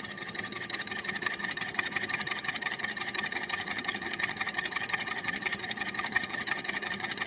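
Sunnytech low temperature Stirling engine running fast on a mug of hot water, heard close up: a quiet, rapid, even mechanical ticking with a steady whir, which is the flywheel, piston and displacer cycling on the heat of the water beneath.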